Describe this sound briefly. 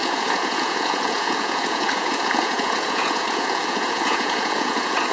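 Shallow forest creek running steadily over stones, an even rush of water, with two brief sharp clicks.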